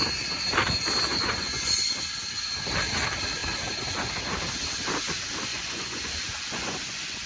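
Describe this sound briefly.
A slow-moving steam train passing close by: Union Pacific 2-10-2 No. 5511 rolls past unpowered, pushed by 4-8-8-4 Big Boy No. 4014. It is a steady rumble.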